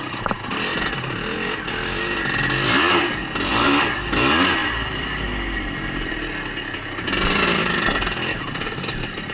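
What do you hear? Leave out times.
1982 Husqvarna WR 430's two-stroke single-cylinder engine being ridden off-road, revving up and down with the throttle.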